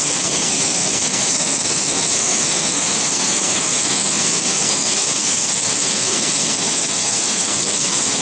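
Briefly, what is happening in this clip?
Dust-suppression fogging nozzles spraying a fine water mist: a steady, loud hiss, brightest in the treble.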